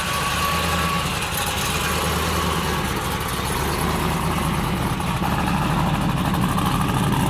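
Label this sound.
car engine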